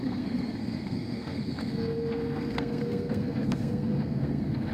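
Loud, steady rumble inside a jet airliner's cabin as it rolls out along the runway just after touchdown: engine noise and wheel rumble together. A steady whine joins in about two seconds in and lasts just over a second.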